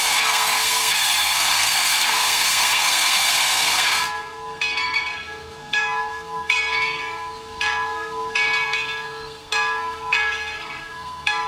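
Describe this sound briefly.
Steam locomotive bell ringing with steady repeated strokes.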